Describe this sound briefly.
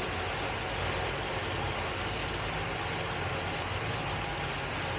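Towboat's engine running steadily while the boat is underway, with an even rush of wind and water along the hull.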